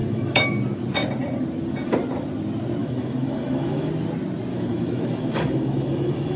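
A steady, engine-like hum with about six sharp metallic clinks and knocks over it. The loudest comes just under half a second in and rings briefly.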